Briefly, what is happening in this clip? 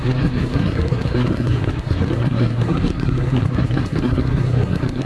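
Motorcycle engine running steadily at cruising speed, with wind and road noise on the bike-mounted camera.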